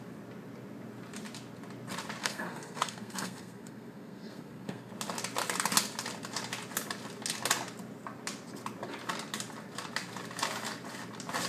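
Crinkling and rustling of a stiff paper coffee bag as small hands grip, fold and open it: irregular crackles in uneven clusters.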